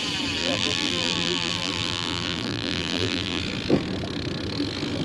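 Fishing reel's spool whirring as line runs out fast under a sinking magnet, a steady high hiss that fades away about two and a half seconds in. A single knock follows about four seconds in.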